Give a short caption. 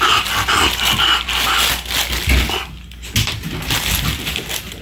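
A dog, with scattered short rustling and knocking noises throughout.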